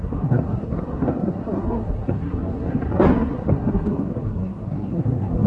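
Thunderstorm: rain falling under a low rumble of thunder, with a sharp crack of thunder a little past halfway.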